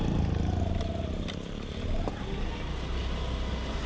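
Motorcycle engine running steadily while riding along a road, with a faint whine that wavers with speed.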